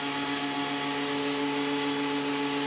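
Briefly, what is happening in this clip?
Dewalt DW734 benchtop thickness planer running with a steady whine.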